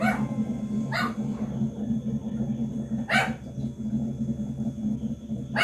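A dog barking four times, with single short barks spaced unevenly a second to two and a half seconds apart, over a steady low hum.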